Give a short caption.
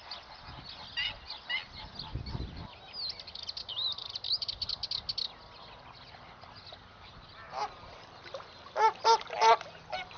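Flock of greater flamingos calling: short repeated calls from many birds.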